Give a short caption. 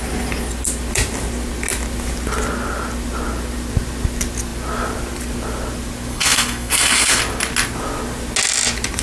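Small Lego Technic plastic parts clicking and rattling as they are handled and pressed together by hand: scattered sharp clicks and short bursts of scraping clatter.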